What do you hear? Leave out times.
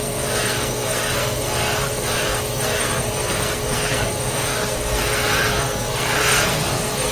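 Vacuum cleaner running steadily with a bladed deshedding attachment on its hose being stroked through a long-haired cat's coat.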